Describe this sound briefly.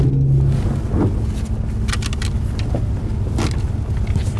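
Car engine running steadily with a low hum.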